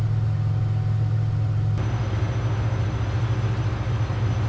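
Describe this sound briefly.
John Deere combine running with a steady low drone.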